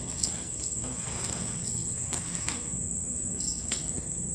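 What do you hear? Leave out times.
Steady high-pitched drone of an insect chorus, with a few sharp knocks.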